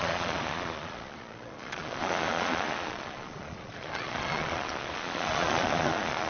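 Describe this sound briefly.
Sea surf: small waves breaking and washing up a beach.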